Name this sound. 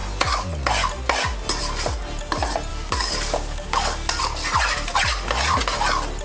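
stirring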